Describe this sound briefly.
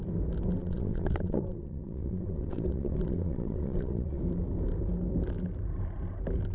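Cyclocross bike ridden off-road: steady rumble and wind buffeting on the microphone, broken by frequent knocks and rattles as the bike runs over rough ground.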